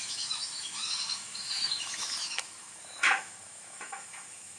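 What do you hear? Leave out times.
Birds chirping and calling in a marsh in many quick short notes.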